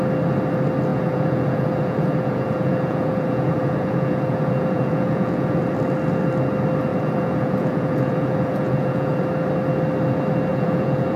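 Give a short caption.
Steady drone of an aircraft in flight heard from inside the cabin: an even rushing noise of engines and airflow with a constant mid-pitched hum over it.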